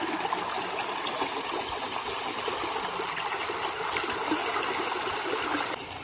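Shallow river water trickling and splashing around a bamboo-and-net fish trap as a man wades in it and works the net, with small drips and splashes throughout; it falls noticeably quieter near the end.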